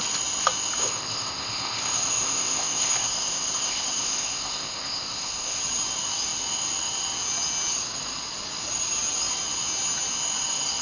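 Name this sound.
insects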